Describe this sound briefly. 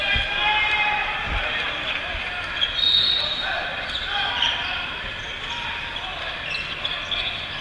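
Basketballs bouncing now and then on the court in a large indoor hall, with distant voices and general gym chatter.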